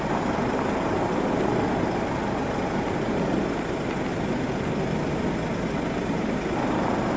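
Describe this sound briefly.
Mercedes-Maybach S600 sedan driving up and pulling in: a low, steady rumble of engine and tyres on pavement.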